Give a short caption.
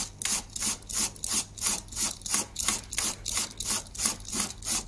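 Stanley folding pocket knife blade being stropped on a strop charged with green polishing compound.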